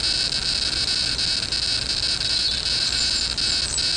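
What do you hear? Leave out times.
Small garden birds giving short chirps and calls in scattered little clusters.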